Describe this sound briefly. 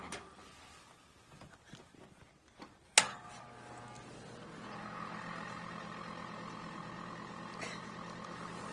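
A dog's paws scraping and clicking against an electric space heater.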